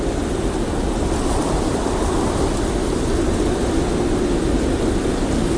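Blizzard wind blowing steadily, an even, deep rushing noise with no distinct gusts.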